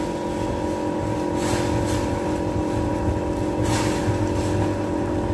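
Jaggery syrup boiling in a stainless steel pot on a gas stove, stirred with a silicone spatula, with a few faint scrapes, over a steady hum.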